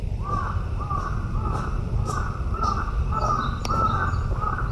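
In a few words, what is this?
bird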